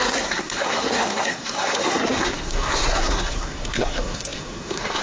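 A hooked barracuda of about 40 cm splashing and thrashing at the water's surface while it is reeled in on a spinning rod, with many scattered sharp clicks.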